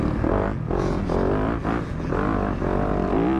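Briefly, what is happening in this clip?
Motocross dirt bike engine on a fast lap, revving up and dropping back over and over as the throttle opens and closes through corners and jumps.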